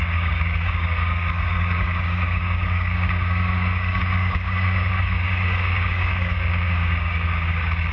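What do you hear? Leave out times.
Motorcycle engine running steadily at road speed, heard from the riding bike, under a steady rush of wind and road noise.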